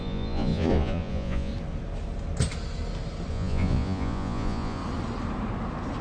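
Interior of a Charleroi metro tram: a steady low running rumble with a couple of sharp clunks, then the door mechanism working as the folding passenger doors open at the platform, about three and a half to five and a half seconds in.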